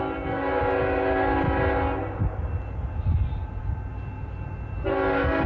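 Diesel freight locomotive's multi-tone air horn, unseen as the train approaches: one long blast of about two seconds, then a second long blast starting about four and a half seconds in, over a low rumble.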